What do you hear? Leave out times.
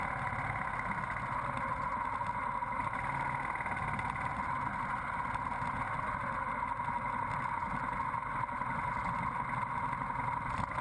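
Motorcycle engine running steadily, with constant road and wind noise.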